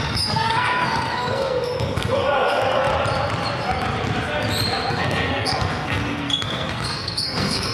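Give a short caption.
Pickup basketball in a gymnasium: a ball bouncing on the hardwood floor, sneakers squeaking in short high chirps, and players' voices calling out across the court.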